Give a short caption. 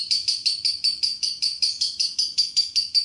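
Lovebird ngekek: a few short calls.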